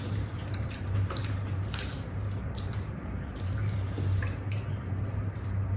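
Eating sounds: wet chewing and slurping of japchae glass noodles, with small scattered clicks and ticks, over a low steady hum.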